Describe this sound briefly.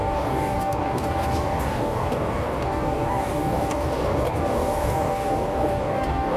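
A machine running steadily: an even rushing noise with a constant whine over it.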